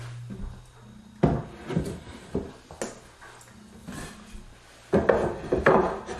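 Ripped 2x4 wood strips knocking and scraping as they are set down and slid into place against the edge of a birch butcher-block slab on a tile floor. A few sharp knocks come about one and a half seconds in, then a busier run of knocks and rubbing after about five seconds.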